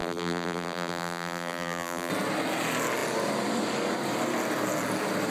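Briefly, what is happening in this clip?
Engines of several winged sprint cars racing around a short oval track: a steady, loud drone of overlapping engine notes, with pitch sliding as the cars pass.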